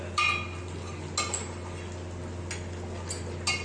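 Metal ladle knocking and clinking against a large metal cooking pot while a thick curry is stirred: about five short ringing knocks, the loudest about half a second in. A steady low hum runs underneath.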